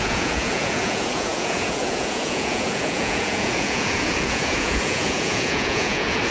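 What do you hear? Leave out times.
Fast floodwater of a mountain stream swollen by typhoon rain, rushing steadily.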